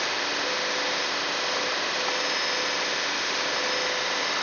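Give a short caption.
FDM 3D printer running a print.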